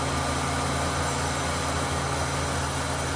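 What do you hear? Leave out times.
Mobile crane's diesel engine idling steadily.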